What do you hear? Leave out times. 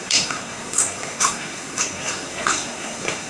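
Eating sounds.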